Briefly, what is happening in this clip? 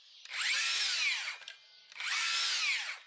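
DeWalt DCS578 60V FlexVolt brushless circular saw cutting thin tree branches in ten short bursts. Each time the motor whine climbs as it spins up and drops quickly as the electric brake stops the blade.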